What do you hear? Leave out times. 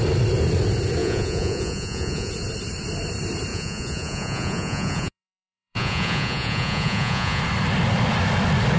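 F-15C Eagle fighter jets taking off on afterburner, their twin afterburning turbofans making a loud, deep rumble. The first takeoff fades as the jet climbs away.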